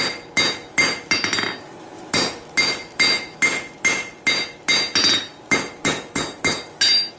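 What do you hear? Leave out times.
Cross-peen hammer striking a red-hot railroad spike on an anvil, drawing out and flattening a froe blade.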